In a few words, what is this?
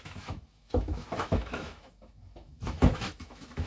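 packaging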